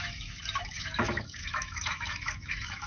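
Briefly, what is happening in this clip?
Water pouring from a one-gallon plastic jug into a metal saucepan.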